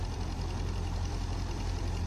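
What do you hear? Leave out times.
Farmtrac 6055 tractor's four-cylinder diesel engine running steadily while driving a Panesar TMC 800 tractor-mounted combine harvester, its machinery adding a steady noise over the engine's low hum.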